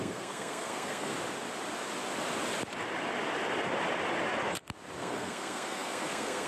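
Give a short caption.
Water rushing and a two-person inflatable tube sliding down a ProSlide Tornado funnel waterslide, heard from a camera riding in the tube: a steady rushing with wind on the microphone.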